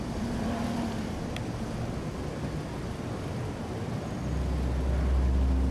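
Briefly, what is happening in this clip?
A car moving slowly, with a steady hiss of road and traffic noise.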